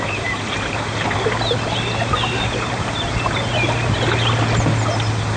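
Water gurgling and lapping against the hull of an AQU@MUSE sailing canoe under sail, with a steady low hum underneath.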